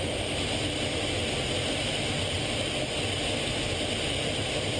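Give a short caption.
Steady engine and rushing-air noise inside the cockpit of a small aerobatic aircraft in flight, loud and unbroken.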